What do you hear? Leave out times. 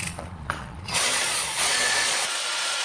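Cordless electric ratchet loosening the bolts of a high-pressure fuel pump: a few light metal clicks.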